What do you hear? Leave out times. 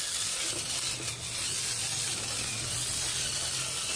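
Power sanding of a carved wooden panel.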